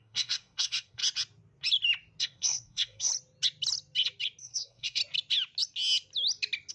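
Long-tailed shrike (pentet) singing a fast, continuous string of short harsh chattering notes, several a second, mixed with brief slurred whistles that rise and fall.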